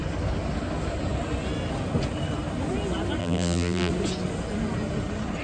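Several people talking over the low, steady rumble of an idling lorry engine, with a short hiss about three and a half seconds in.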